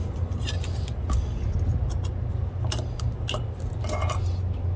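Several short, sharp metal clicks from a LockNlube grease coupler on a grease gun hose as it is handled and brought to a grease zerk, over a low steady hum.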